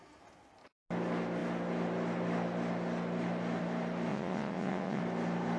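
A loud, steady mechanical hum with a low drone and a noisy hiss over it. It cuts in abruptly about a second in, after a moment of quiet room tone, and stays level without changing.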